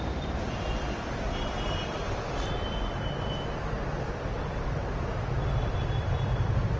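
Steady low rumble and hiss of background noise, with a few faint short high beeps and a single click a little under two and a half seconds in; a low hum grows louder near the end.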